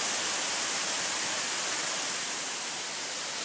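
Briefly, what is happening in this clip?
Yudaki waterfall: white water cascading down a long rock slope, heard as a loud, steady rush of falling water.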